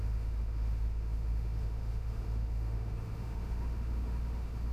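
Converted school bus's engine running steadily at low revs, with a deep, even hum, heard from the driver's seat inside the cab.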